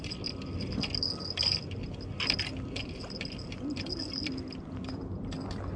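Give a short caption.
Spinning reel being cranked to bring in a hooked trout.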